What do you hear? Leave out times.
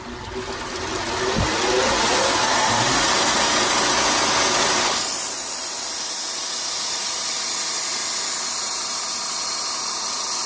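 Belt grinder grinding a steel knife blade.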